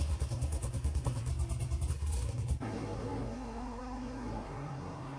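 Cammed 6.0 LS V8 truck engine through a long-tube, dual 3-inch exhaust: a loud, choppy, rapidly pulsing rumble for about three seconds, then a steadier drone that drops in pitch about four and a half seconds in.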